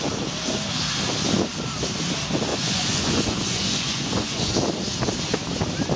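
A pack of two-stroke motocross bikes revving together at the start gate, a dense, continuous roar of many engines at once.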